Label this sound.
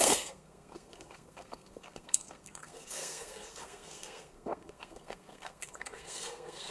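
eating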